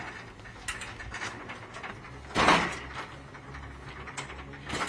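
Metal clanks and rattles from an aluminium scaffold tower being worked on: about six sharp strikes, the loudest and longest about two and a half seconds in.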